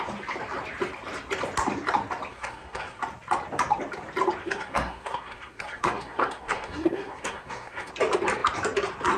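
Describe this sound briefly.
Sow eating wet mash from a feed bowl.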